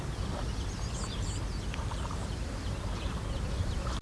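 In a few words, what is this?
wading footsteps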